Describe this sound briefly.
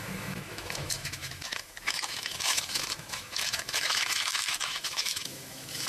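Paper and masking tape handled while a bicycle bell's metal base is wrapped for masking: crinkling and rustling.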